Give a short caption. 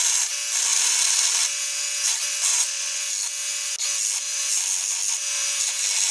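Steel rounding hammer head being ground on a running bench belt sander: a steady rasping grind of metal against the abrasive belt, with a faint wavering tone underneath and the level rising and falling a little as the head is pressed and moved across the belt.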